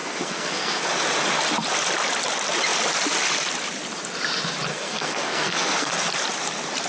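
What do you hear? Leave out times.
Small waves washing in and out over a cobble beach in a series of swells.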